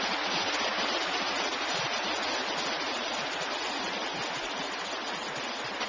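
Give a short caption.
Flood-swollen brook, thundering white water rushing in a steady, dense roar that slowly grows fainter.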